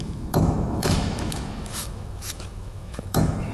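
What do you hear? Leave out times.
About ten sharp knocks and clicks as the injection ports are knocked off the concrete.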